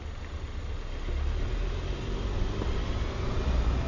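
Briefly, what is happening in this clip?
Car driving on a paved road: steady low road and engine rumble.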